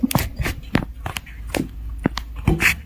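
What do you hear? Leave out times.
Handling noise of stepper-motor wires being sorted and plugged into a 3D printer controller board.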